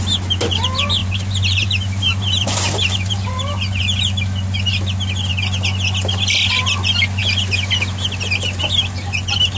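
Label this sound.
chicks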